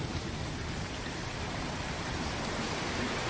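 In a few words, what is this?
rain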